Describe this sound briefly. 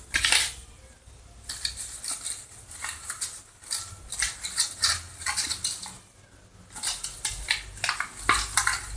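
Folded paper gift box being handled: irregular rustling, crinkling and small clicks of paper as its flaps are pressed and worked.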